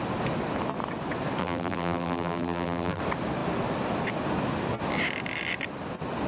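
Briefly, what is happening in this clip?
Rushing water of a river running open beside the ice, a steady roar.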